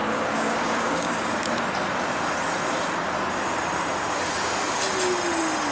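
A TTC Canadian Light Rail Vehicle (CLRV) streetcar running out of a tunnel on its rails: a steady rumble, with a few sharp clicks and a falling whine near the end.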